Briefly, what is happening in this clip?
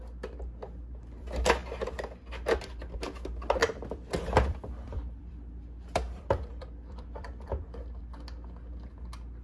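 Irregular plastic clicks, taps and rattles, some in quick clusters, from hands handling a plastic toy remote-control Toyota Hilux pickup while a rechargeable battery pack is fitted into its battery compartment.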